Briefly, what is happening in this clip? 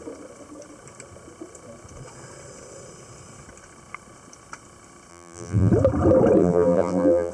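Scuba diver's exhaled air bubbling out of the regulator underwater.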